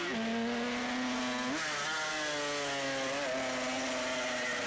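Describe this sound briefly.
Racing motorcycle engines at high revs, one after another: a Honda 600 sportbike's engine rising and falling in pitch.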